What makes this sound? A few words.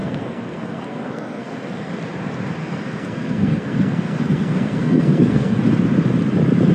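wind noise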